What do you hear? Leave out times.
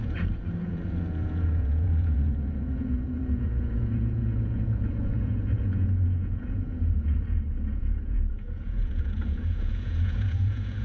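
Joyner 1100 Sand Viper sand rail's engine running under load as it drives over sand dunes, heard from on board, its revs rising and falling the whole way.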